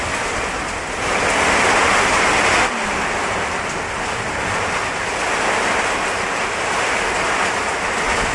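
Storm rain and wind, a loud, steady rush of noise. It grows louder in the first three seconds, then changes abruptly to a slightly quieter, even wash of wind and rain.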